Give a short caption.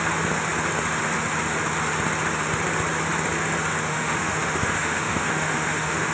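Small stationary engine driving a multi-purpose chopper and grinder mill, running steadily with the rush of the grinding rotor as material passes through.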